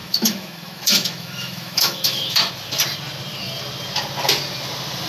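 Irregular sharp clicks and light knocks, about eight of them, loudest at the very start and a little over half a second in, from plastic wiring connectors and cables being handled and pushed together in an e-rickshaw's controller wiring. A steady low hum runs underneath.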